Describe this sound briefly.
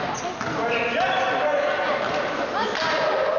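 Live basketball play in a large sports hall: the ball bouncing on the court in repeated knocks, short squeaks of sneakers on the floor, and players' indistinct calls, all echoing in the hall.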